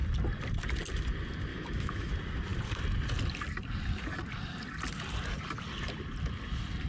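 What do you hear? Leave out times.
Wind buffeting the microphone and sea water lapping against a small wooden boat.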